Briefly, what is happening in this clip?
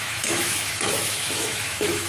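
Pork, potatoes and onions sizzling in an aluminium kadai while a ladle stirs them, with frequent sharp clinks and scrapes of the ladle against the pan.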